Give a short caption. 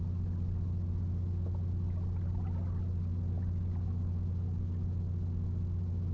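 A steady low mechanical hum that holds the same pitch and level throughout.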